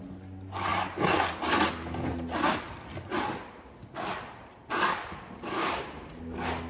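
Long-handled floor scraper pushed across a wet, grooved concrete barn floor, scraping manure slurry in repeated strokes about one a second. A low steady hum is heard at the start and again near the end.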